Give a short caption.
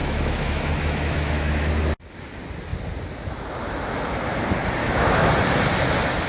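Wind rumbling on the microphone over the rush of the flooded river Jate pouring across the beach.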